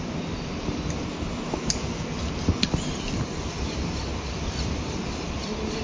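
Steady rush of a river's current, with a couple of light clicks near the middle.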